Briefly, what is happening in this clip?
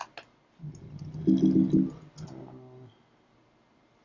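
A few single computer keyboard keystrokes, spaced out, as text is typed into a terminal editor.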